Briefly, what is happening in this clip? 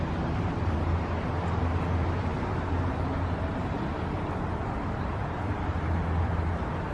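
Steady low rumble with a hiss over it, the background noise of distant road traffic.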